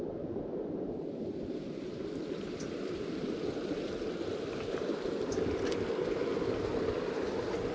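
Creek water flowing steadily, with a couple of faint clicks.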